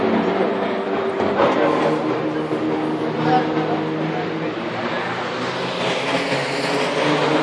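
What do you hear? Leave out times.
Track-day cars driving past at speed, engines revving hard.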